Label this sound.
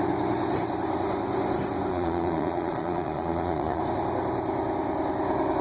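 bus engine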